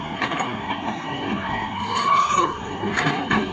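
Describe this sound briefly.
Hyundai 210 hydraulic excavator's diesel engine and hydraulics running steadily through a dig-and-dump cycle.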